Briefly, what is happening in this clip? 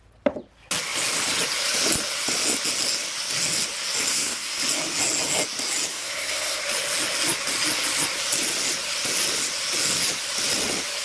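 Handheld electric sander running against the edge of a bent wooden strip ring: a steady whirring hiss with the scrape of abrasive on wood.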